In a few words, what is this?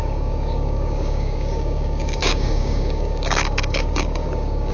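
motorcycle engine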